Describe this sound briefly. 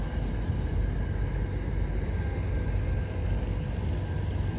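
Intermodal container freight train passing at trackside: a steady rumble and clatter of wagon wheels on the rails, growing slightly louder.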